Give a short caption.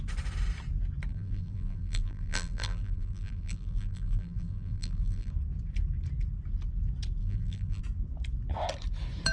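Close-up chewing and crunching of crispy deep-fried mullet, a run of small crunches and mouth clicks.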